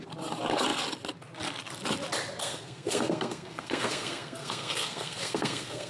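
Shrink-wrapped Bowman Chrome card boxes being handled and set down, the plastic wrap crinkling in irregular bursts with a few sharp knocks of cardboard on the table.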